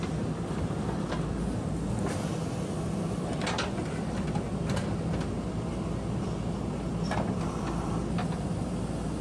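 JCB backhoe loader's diesel engine running steadily under load while the backhoe bucket digs into rocky earth. Scattered sharp knocks and scrapes of the steel bucket against stones come through, the loudest about three and a half seconds in.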